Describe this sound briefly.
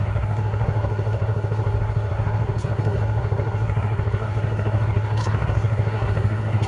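Tractor engine running steadily while driving a boom sprayer across the field, a continuous low drone that grows slightly louder as the tractor comes closer.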